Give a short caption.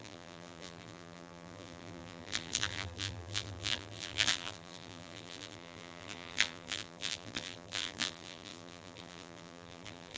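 Tarot deck being shuffled hand to hand.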